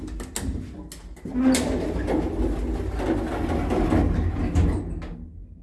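A few sharp clicks of a lift car's floor button being pressed, then the lift's automatic sliding car doors running shut with a rumbling rattle that tapers off about five seconds in.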